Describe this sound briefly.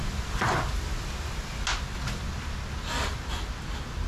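A few scattered knocks and clicks from hands working at a wall-mounted DeWalt cordless-tool battery charger and its cord.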